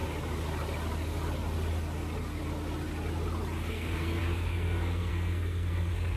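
Boat engine running at speed with a steady low drone, over the rush of the churning wake and wind.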